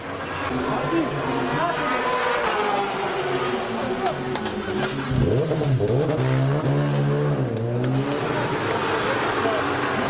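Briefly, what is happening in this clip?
Racing motorcycle engines revving and passing, their pitch rising and falling again and again.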